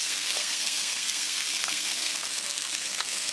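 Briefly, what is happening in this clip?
Pieces of shol (snakehead) fish frying in hot oil in a karai, browning.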